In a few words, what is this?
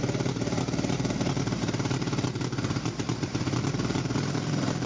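motorcycle engine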